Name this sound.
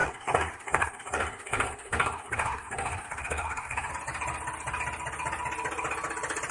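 tractor engine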